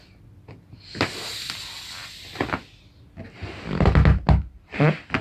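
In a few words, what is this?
air mattress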